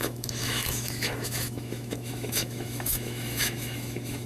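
Close-miked mouth sounds of a person chewing a mouthful of steamed rice topped with salted pollock roe: scattered wet smacks and clicks, with one sharper click about three seconds in.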